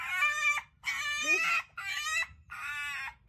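A pet fox calling in a run of about four high, wavering whines with short gaps between them. The fox is upset and complaining after a squabble with another fox.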